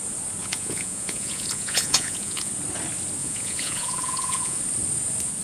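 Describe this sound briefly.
Steady high-pitched insect chorus.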